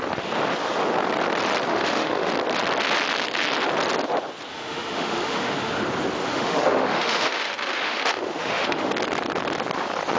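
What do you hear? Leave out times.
Motorboat under way across choppy water: wind buffeting the microphone over the steady rush of the hull through the waves.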